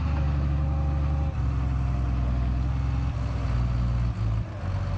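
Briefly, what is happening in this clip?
Diesel engine of a grapple skidder running under load while it works logs, its pitch dipping and rising a few times as the throttle is worked.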